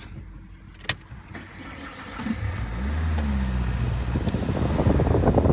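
A car engine pulling away and speeding up, a low rumble whose pitch shifts and that grows louder over the last few seconds.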